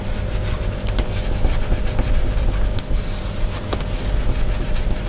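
Rubbing hard over a paper journal page to burnish a stuck-on sticker down firmly: continuous scratchy rubbing with a few light clicks.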